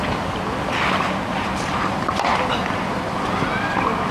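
A tennis ball struck by a racket about two seconds in: a single sharp pop with a lighter tap just before it.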